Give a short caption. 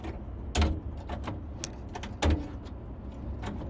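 Trunk latch of a 1975 Ford Maverick being worked by hand.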